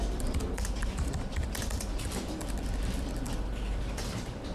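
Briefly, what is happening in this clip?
Typing on a computer keyboard: irregular key clicks at an uneven pace, some strokes louder than others.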